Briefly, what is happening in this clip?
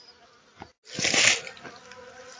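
Honeybees buzzing in a steady low hum as they gather at honeycomb bait.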